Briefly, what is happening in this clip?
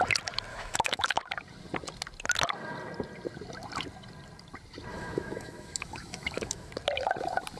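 Water sloshing and gurgling around a diving camera during a spearfishing dive, with many short clicks and knocks throughout.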